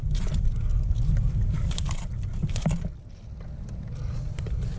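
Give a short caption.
A steady low rumble under scattered scrapes and clicks: gloved hands and metal climbing hardware scraping and clinking against the bark of a tree trunk.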